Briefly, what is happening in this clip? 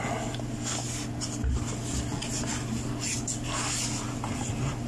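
Hard plastic toy CT scanner being handled: its sliding patient bed clicks in short rapid runs as it is moved, with scattered single plastic taps and knocks.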